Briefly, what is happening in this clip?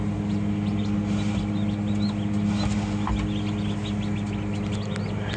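Newly hatched ducklings peeping in quick, repeated short calls over a steady low electrical hum.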